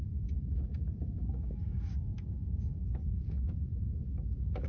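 Low, steady rumble of wind buffeting the microphone by open water, with scattered light clicks and a brief hiss about two seconds in.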